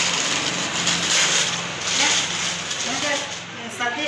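Gift-wrapping paper rustling and tearing as a present is unwrapped, louder in a crackling surge about one and a half seconds in, over background chatter and a steady low hum.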